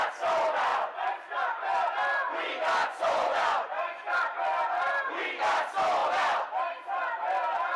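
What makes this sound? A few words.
crowd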